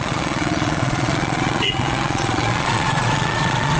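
Motorcycle engine running steadily at low speed while riding slowly through traffic, with a brief click about one and a half seconds in.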